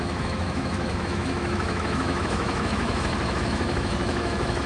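Hino Ranger truck's diesel engine idling steadily, an even low rumble with no change in speed.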